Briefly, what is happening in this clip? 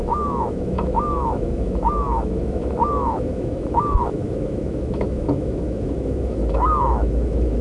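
Zebra dove calling.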